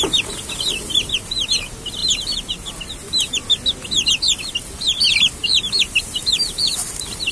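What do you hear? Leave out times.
A brood of domestic chicks peeping continuously, many short high calls that each slide downward, overlapping one another.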